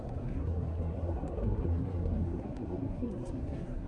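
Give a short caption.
Outdoor street crowd: many people chatting indistinctly around and ahead, over a steady low rumble.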